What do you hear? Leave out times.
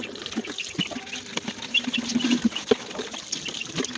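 Water splashing and pouring as plastic poultry drinkers are rinsed and handled by hand, with plastic knocking and clattering.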